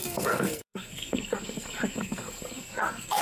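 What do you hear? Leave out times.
A flock of poultry calling: many short calls one after another.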